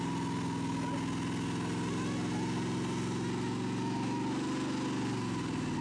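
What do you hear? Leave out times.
Engine of a Jeep stuck in deep mud running steadily at raised revs.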